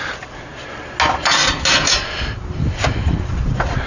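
Sheet-metal parts of a portable smoker clattering and knocking as they are lifted out of a hard plastic carrying case and set down on a concrete table, with a cluster of sharp knocks about one and a half seconds in and more near the end.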